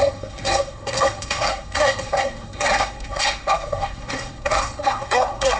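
A silicone cooking spoon scrapes and knocks against a frying pan as diced chicken and bacon are pushed out into a saucepan of pasta: a run of short scrapes and clinks, about two a second, with a metallic ring near the end.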